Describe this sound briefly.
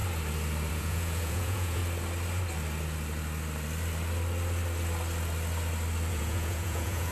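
Diesel engine of a 20-tonne crawler excavator running steadily.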